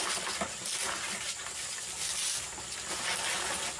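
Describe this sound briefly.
Palm leaves rustling and crackling as they are handled and laid as thatch on a bamboo roof frame, in irregular bursts.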